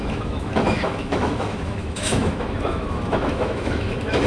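Running sound inside a 183 series electric express motor car (MoHa 182) at speed: a steady rumble of wheels on rail, with the wheels knocking over rail joints at irregular intervals.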